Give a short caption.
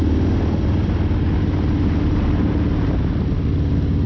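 Harley-Davidson bagger's V-twin engine running under way on a winding climb, its engine speed rising and falling through the bends.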